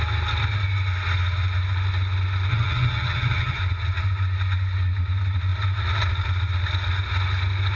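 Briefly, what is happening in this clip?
Dune buggy's V8 engine running steadily at speed, recorded on board, with little change in revs.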